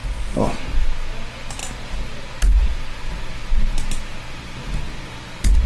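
Occasional computer keyboard keystrokes, a handful of sharp clicks spaced irregularly about a second apart, each with a dull low thud.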